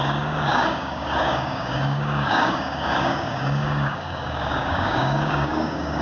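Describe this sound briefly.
1977 Peterbilt 359's diesel engine working under load while its rear drive tires spin in soft grass.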